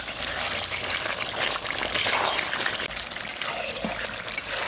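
Thick chicken curry sizzling and bubbling in a steel kadai, with a spatula stirring through it and a few sharp clicks of the spatula against the pan in the second half. The meat is fried down and nearly done.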